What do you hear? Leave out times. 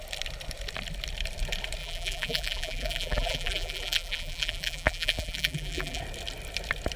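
Underwater ambience picked up by a submerged camera.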